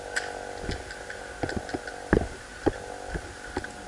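About ten sharp, irregularly spaced clicks and knocks over a faint steady hum.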